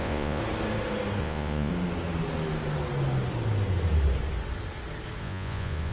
Wroclaw, Cinema Hostel, backstreet parking lot
taken form a window facing backyard of the building, parking lot and some construction
Wroclaw, Poland, 2 September 2010, ~09:00